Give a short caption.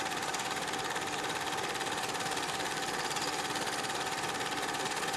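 Super 8 film projector running steadily, an even mechanical whir with a constant hum.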